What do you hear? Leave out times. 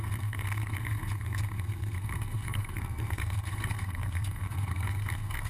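Rally car engine running under load, heard from inside the cabin as a steady low drone, with tyre and gravel noise from the loose dirt road.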